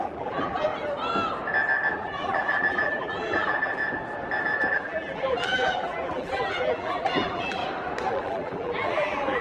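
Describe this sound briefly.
Many overlapping voices of spectators and cornermen talking and calling out around a boxing ring, with a few sharp clicks early on.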